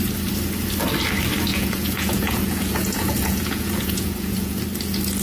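Tacos dorados sizzling faintly in hot oil in a frying pan, with scattered sharp pops and clicks as metal tongs lift them out, over a steady low hum.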